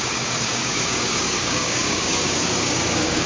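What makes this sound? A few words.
industrial machine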